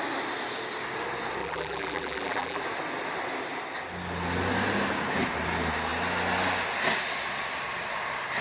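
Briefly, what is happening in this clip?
Heavy diesel tractor-trailers passing one after another, engines running under load with tyre and road noise. There are several loud spells as each truck goes by.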